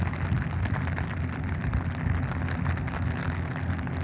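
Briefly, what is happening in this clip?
Steady rain falling on an umbrella held over the microphone.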